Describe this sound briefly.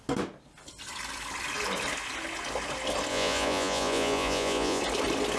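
A stainless steel pot being washed at a steel sink: a few sharp metal knocks as it is scrubbed.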